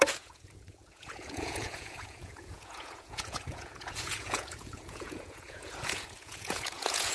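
Shallow water sloshing and splashing as a person wades and reaches into the water at a pond's edge, with a few sharper splashes.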